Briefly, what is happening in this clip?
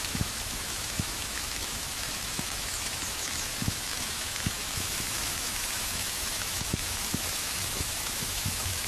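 Wet snow falling and landing on tent fabric and branches: a steady hiss with many light scattered ticks, changing level a few times.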